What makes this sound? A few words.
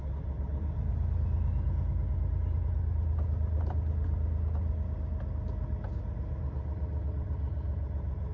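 truck engine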